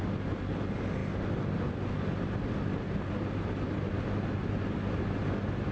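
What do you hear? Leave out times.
Bajaj Pulsar N160's single-cylinder engine running at a steady highway cruise, an even hum that holds without revving up or down, heard from the rider's position.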